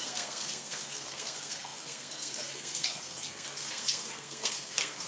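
Boerboel puppy lapping milk from a plastic bowl: a run of quick, irregular laps.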